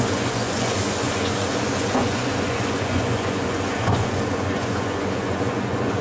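Hot water poured in a thin steady stream into a pan of thick cashew-paste gravy, splashing as it goes in. A wooden spatula stirring the gravy knocks sharply against the pan a few times, loudest about four seconds in.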